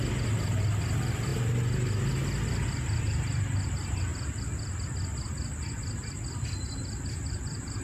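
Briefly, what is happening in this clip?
Night insects, crickets among them, calling.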